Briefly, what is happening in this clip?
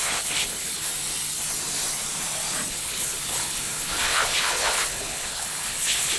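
High-pressure water jet hissing from a hose nozzle and splashing against a scooter's body panels and front wheel.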